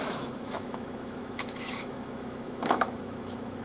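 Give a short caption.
Ute's engine idling steadily, left running so its vibration keeps the bees inside the hives during loading, with a few knocks from the metal hive-lifting frame being handled.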